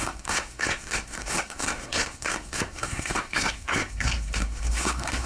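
Oracle cards being shuffled by hand: a quick, uneven series of sharp card flicks and snaps.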